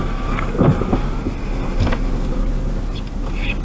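A car creeping forward at low speed, heard from inside the cabin: a steady low engine hum with a few knocks and short creaks in the first second, and another knock about two seconds in.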